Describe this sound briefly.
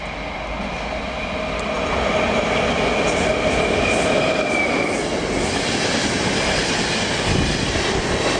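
ČD class 471 CityElefant double-deck electric multiple units running past.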